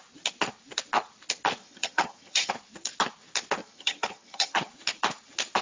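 Skipping rope turning steadily, the rope slapping the paving slabs and trainers landing in a regular rhythm of about two sharp clicks a second, some coming in close pairs.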